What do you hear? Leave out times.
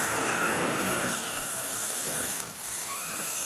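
1/8-scale 4WD RC monster truck driving around: its drive whine glides up and down in pitch again and again as it speeds up and slows, over a steady hiss of tyres on loose gravel.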